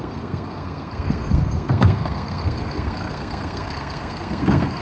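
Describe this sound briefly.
Mercedes-Benz Econic bin lorry at work: its engine runs under a steady high whine.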